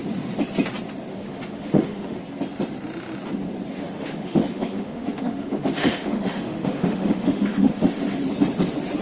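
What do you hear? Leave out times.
Passenger train running along the track, heard from inside the carriage: a steady low rumble with irregular clacks of the wheels over the rail joints.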